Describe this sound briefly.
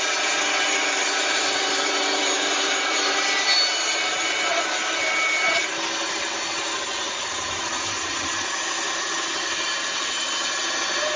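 Horizontal band sawmill's blade cutting lengthwise through a large log, a steady, unbroken sawing noise.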